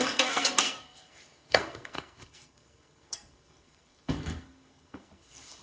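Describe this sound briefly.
Kitchen handling noises: a plastic measuring cup tapped over a stainless saucepan and the lid handled on a sugar canister. They come as a handful of separate knocks and clinks.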